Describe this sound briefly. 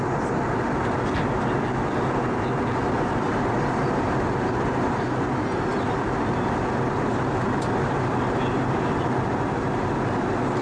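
Steady in-flight cabin noise of an Airbus A320, heard inside the cabin by the engine: an even rush of jet engine and airflow noise that does not change.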